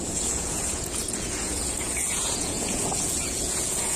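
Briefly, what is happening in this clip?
Open farm-field ambience: a steady high-pitched insect hum.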